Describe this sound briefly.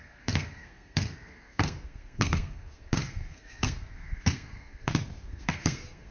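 Two balls, a basketball and a soccer ball, dribbled by hand on a hard tiled floor.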